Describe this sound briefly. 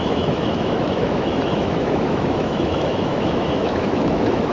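Shallow river running over and around rocks, a steady rushing flow.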